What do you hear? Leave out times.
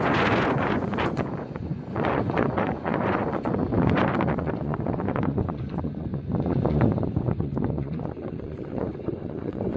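A 15-inch-gauge Romney, Hythe & Dymchurch Railway steam locomotive working a passenger train past.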